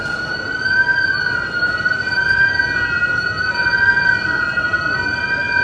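A continuous high-pitched alarm-like tone, its pitch wavering slowly and slightly without breaking, over steady street noise.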